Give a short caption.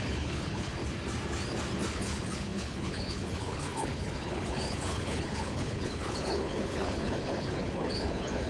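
Norfolk Southern freight train H70 rolling past: a steady loud rumble of freight cars, with repeated wheel clicks over the rail joints and occasional faint high wheel squeaks.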